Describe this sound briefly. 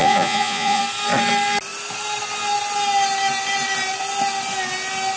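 Electric angle grinder fitted with a sanding disc, sanding a wooden tabletop. The motor gives a steady whine whose pitch wobbles as the disc is pressed and moved over the wood.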